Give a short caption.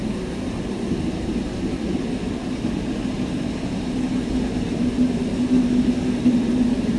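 Cave stream flowing through a low, water-filled crawlway: a constant deep rushing of water that goes on without a break.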